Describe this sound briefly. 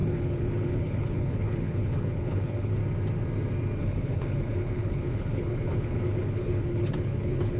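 Claas Axion 850 tractor's six-cylinder diesel engine running steadily under load while pulling a seed drill, heard from inside the cab as a low, even drone with a steady hum over it.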